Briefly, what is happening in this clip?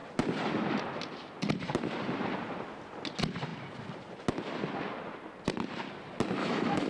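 Fireworks display: aerial shells bursting in quick succession.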